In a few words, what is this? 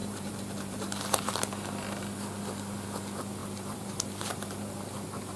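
pen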